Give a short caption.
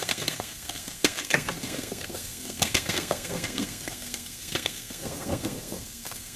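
Hands squeezing and crushing crumbly coloured powder chunks into a wet, foamy, gritty mix.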